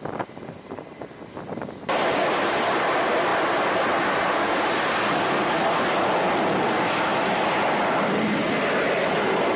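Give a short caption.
Jet engines running on an aircraft carrier flight deck, a steady noise.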